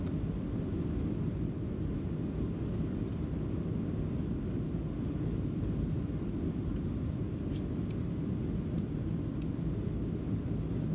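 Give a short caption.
Boeing 737 Next Generation cabin noise on approach: a steady, deep rumble of the engines and airflow as heard inside the cabin.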